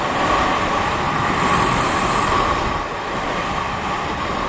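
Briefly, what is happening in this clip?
Skis sliding at speed over groomed snow, with wind rushing over the microphone: a loud, steady rushing noise with a few short ticks.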